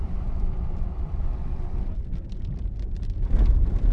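Cabin noise inside a moving storm-chase truck: a steady low rumble of engine and road. A few faint clicks, then a louder low thump about three and a half seconds in.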